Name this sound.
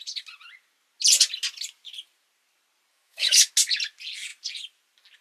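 budgerigar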